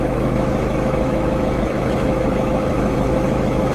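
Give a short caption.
A steady mechanical hum like an idling engine, with one constant mid-pitched tone over a low rumble.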